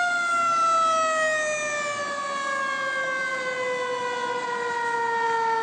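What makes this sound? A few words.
siren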